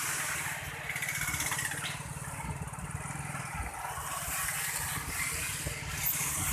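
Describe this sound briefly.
Motorcycle and road traffic noise heard from a moving vehicle, a steady low rumble throughout.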